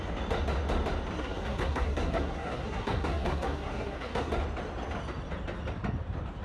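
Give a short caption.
Kawasaki R188 subway train accelerating out of an elevated station.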